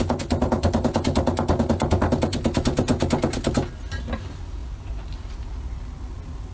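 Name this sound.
knife chopping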